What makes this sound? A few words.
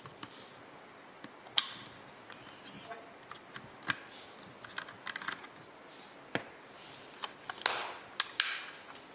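film camera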